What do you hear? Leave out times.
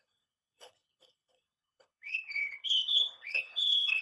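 Oriental magpie-robin singing: bursts of clear whistled notes, many of them short downward slides.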